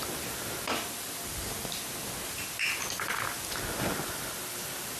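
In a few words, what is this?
pepper mill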